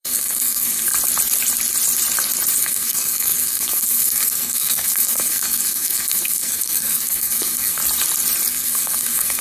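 Omelet frying in a pan: a faint, steady sizzle with many small crackles and pops.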